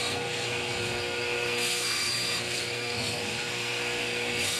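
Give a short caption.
Sliding table saw running steadily.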